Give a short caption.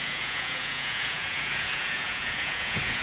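Homemade concrete spin screed running steadily: a 1500-watt electric drill turning a 4-inch stainless pipe through an angle-grinder gear head, heard as a loud, even motor noise.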